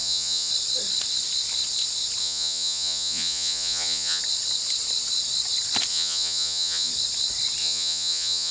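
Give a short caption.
A steady, high-pitched chorus of insects with a fast pulsing trill, running without a break.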